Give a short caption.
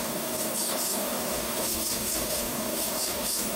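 Pencil scratching on paper in quick, short hatching strokes, coming in little clusters with pauses between, as hair strands are shaded. Faint.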